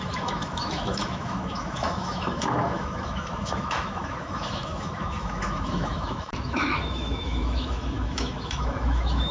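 Knocks and clatter from a metal bird cage and a plastic stool being handled and set down, two louder knocks about 2.5 and 6.5 seconds in, over a steady background hum. A faint thin high whistle comes in after the second knock.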